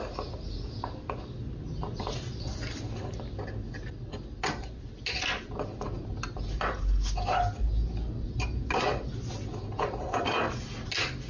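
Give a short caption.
Small parts of a Peterbilt 359 model truck clicking and clinking as they are handled and set down on a tabletop: irregular taps and knocks, some louder than others.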